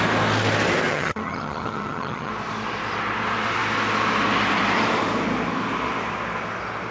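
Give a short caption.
Road traffic.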